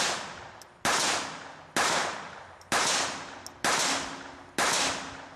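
Erma Excam RX22 .22 Long Rifle semi-automatic pistol firing seven shots, about one a second, each a sharp crack with a long echo fading after it. The pistol cycles and fires every round in turn.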